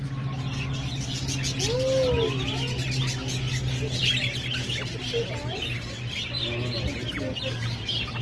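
A flock of budgerigars chirping and chattering, many quick high chirps overlapping without a break, over a steady low hum.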